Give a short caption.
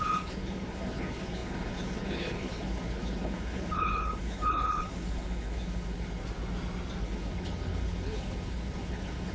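Cabin noise inside a Nova hybrid city bus, a steady low hum of the drivetrain under road noise.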